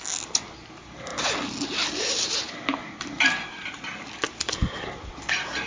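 Steel brake cable being pulled by hand through a Problem Solvers Travel Agent's pulley: several short stretches of faint scraping slide, with small clicks from handling the cable and the unit.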